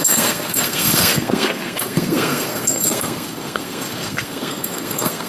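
Two puppies play-wrestling: scuffling and rustling with several sharp knocks, and brief puppy whimpers.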